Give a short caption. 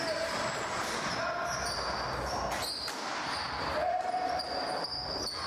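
Sounds of box lacrosse play echoing in a large arena: players calling out, shoes squeaking on the floor, and sharp knocks of sticks and ball.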